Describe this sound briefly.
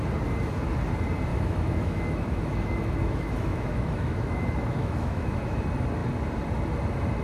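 Singapore MRT Thomson-East Coast Line train running between stations, heard from inside the carriage: a steady rumble of wheels on track with a faint high, even whine over it.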